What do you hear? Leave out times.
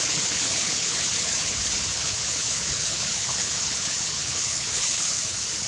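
Steady, even hiss of outdoor background noise with a low rumble underneath; no distinct calls, knocks or other events stand out.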